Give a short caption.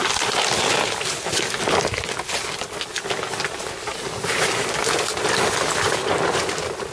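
Plastic row cover and cabbage leaves being handled.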